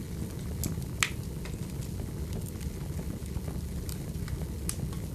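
Fireplace fire burning: a low steady rumble of the flames with scattered sharp crackles and pops, the loudest pop a little over a second in.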